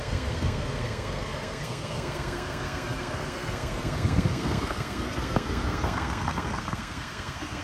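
Steady hum and air rush inside the cabin of a parked 2021 Audi SQ5, from its climate-control fan running with the car switched on.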